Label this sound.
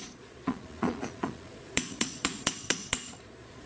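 hammer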